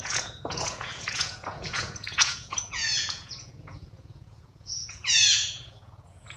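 Infant long-tailed macaque crying: a run of short high squeaks, then two longer shrill cries about two seconds apart. These are the distress calls of a hungry baby separated from its mother.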